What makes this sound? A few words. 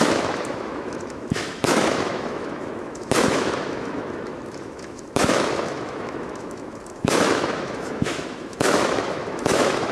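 firework battery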